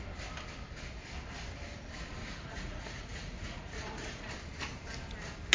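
A flat-pack cardboard box being handled and loaded onto a metal flatbed warehouse trolley: scattered clatters and knocks over a steady low hum, with one sharp, loud knock near the end.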